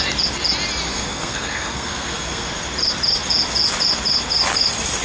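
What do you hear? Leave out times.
Insect chirping at night.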